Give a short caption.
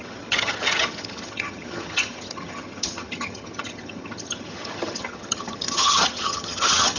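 Crisp deep-fried acacia-flower fritters crunching as they are bitten and chewed, in irregular clusters of sharp crackles.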